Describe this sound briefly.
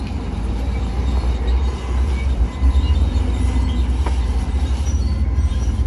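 Heavy earthmoving machinery at work: a diesel engine runs and surges under load, with metallic squealing and clanking throughout.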